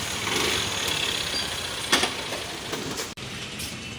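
Motor vehicle engine idling with a steady hum of traffic around it. There is a short knock about two seconds in, and a brief dropout a little after three seconds.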